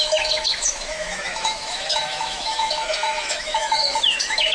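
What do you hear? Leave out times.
A flock of small livestock bleating.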